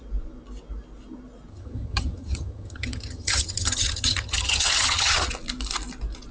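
Foil wrapper of an Upper Deck Series One hockey card pack being torn open and crinkled, a rough tearing rustle of about two and a half seconds, loudest around five seconds in. A few light clicks come before it.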